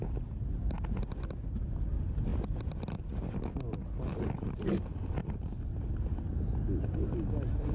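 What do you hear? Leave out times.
Wind rumbling on the microphone, with scattered short knocks and rattles as a landing net's handle is worked in by hand.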